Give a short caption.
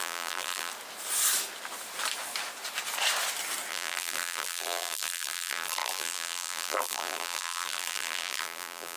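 Sheets of paper being handled by hand: sliding, rustling and rubbed flat as endpapers are folded and aligned, in irregular bursts with a couple of sharp taps.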